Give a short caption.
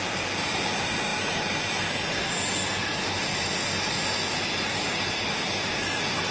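Radio-controlled scale model excavator working: a steady mechanical whir and hiss, with a faint high whine on top, as the machine runs its drive and swings its arm and bucket.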